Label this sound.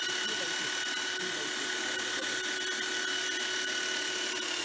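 belt sander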